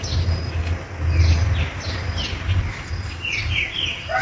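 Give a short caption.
Small birds chirping in short, repeated calls throughout.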